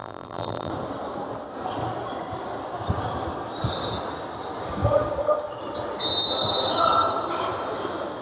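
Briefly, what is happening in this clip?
A basketball bouncing on a hardwood gym floor in scattered thumps, with voices in an echoing gym.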